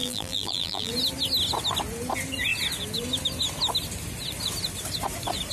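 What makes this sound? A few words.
chickens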